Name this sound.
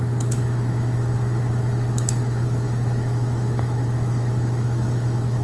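hum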